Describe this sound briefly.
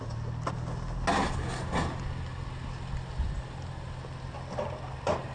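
Knocks and clatters of curbside junk, a mailbox and its post, being handled and shifted.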